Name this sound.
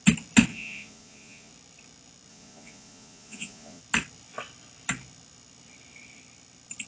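computer mouse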